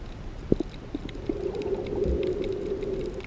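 Muffled underwater sound picked up by a camera held below the surface: a low rushing noise that fades, then swells again for the last couple of seconds, with a sharp knock about half a second in and faint scattered clicks throughout.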